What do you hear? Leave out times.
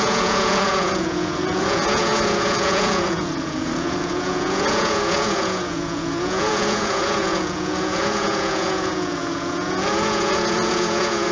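ZMR250 mini quadcopter's four DYS BE1806 brushless motors and propellers whining. The pitch rises and falls over and over as the throttle changes in flight.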